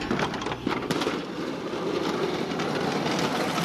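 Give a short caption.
A Ford Super Duty pickup's 6.7 Powerstroke diesel engine running as the truck drives past pushing a Boss V-plow through snow.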